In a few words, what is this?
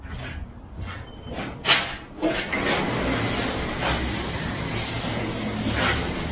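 spray wand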